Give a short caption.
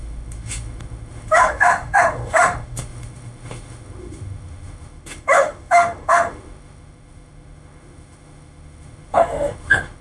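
A dog barking.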